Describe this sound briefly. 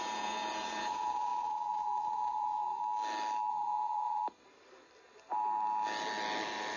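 Emergency Alert System signal playing through a portable emergency radio's speaker.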